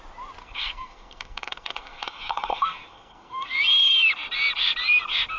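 Common raven making its clicking calls: runs of rapid sharp clicks, some ending in a short rising note, heard several times. A longer, louder rough call with squeaky gliding notes comes in the middle.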